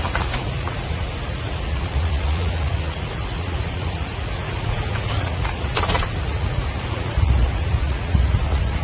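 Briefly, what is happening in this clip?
Steady high insect chorus.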